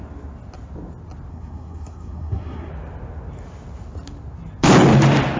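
A single very loud rifle shot about four and a half seconds in, its report echoing and dying away over about a second. The start holds the fading echo of an earlier shot.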